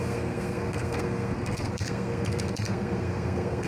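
Typing on a Belkin Bluetooth keyboard for the iPad Mini: irregular key clicks starting about a second in, some strokes louder than others.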